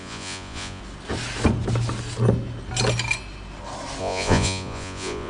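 Metal tools and brake-chamber parts clinking and knocking as they are handled during a truck brake-chamber overhaul: a handful of separate sharp clinks, the loudest about four seconds in.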